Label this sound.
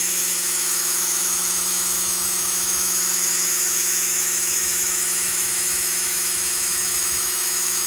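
pressure washer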